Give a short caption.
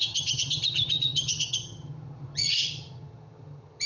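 Long-tailed shrike (cendet) singing: loud, fast chattering volleys of high, rapidly repeated notes, the phrases dipping and rising in pitch, broken by several short pauses.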